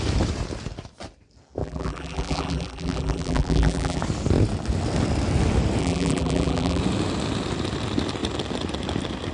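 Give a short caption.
Air rushing out of a large inflatable vinyl corgi toy's open valve as the body is pressed down, mixed with vinyl rubbing and crinkling against itself. The rushing is steady.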